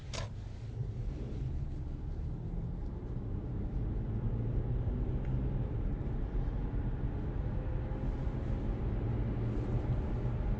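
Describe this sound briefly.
Infiniti Q50S Hybrid's 3.5-litre V6 with an aftermarket remote-controlled exhaust, heard from inside the cabin while driving: a steady low engine rumble.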